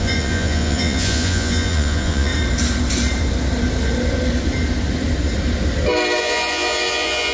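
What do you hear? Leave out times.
Norfolk Southern freight locomotive's air horn sounding a chord in four blasts at a grade crossing.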